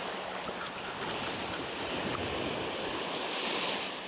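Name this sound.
ocean waves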